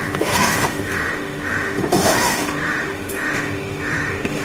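Plastic spatula scraping food residue off the inside of a kadai, in short repeated strokes about twice a second.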